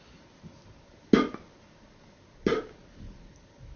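Two short, clipped vocal sounds from a man, about a second and a half apart: a reader sounding out the first letter of a name a bit at a time.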